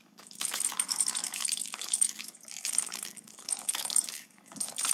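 Plastic balls rattling around the track of a cat's ball-track toy, with the bell inside one ball jingling. It comes in repeated bursts, starting about half a second in.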